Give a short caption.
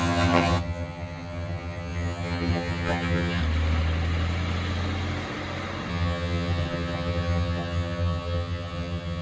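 Diesel garbage truck engine running as the truck drives up and passes, its note shifting several times.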